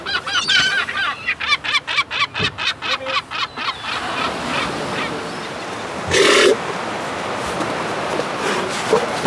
Caleta Portales - Sea Lion
Sea Lion screaming at the port "Caleta Portales" close to Valparaiso.
Recording during the workshop "A Media Voz" by Andres Barrera.
MS Setup Schoeps CCM41+CCM8 in a Zephyx Cinela Windscreen